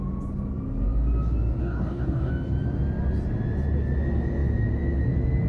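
2017 MAN Lion's City Hybrid city bus heard from inside the cabin: the drive gives a whine that rises steadily in pitch as the bus gathers speed, over a low rumble that grows about a second in.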